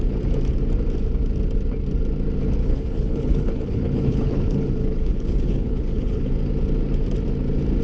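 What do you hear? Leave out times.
ATV engine running steadily under way, a constant drone as the quad drives across a rough field track.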